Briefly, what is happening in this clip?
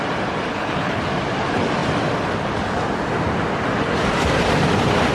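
Surf.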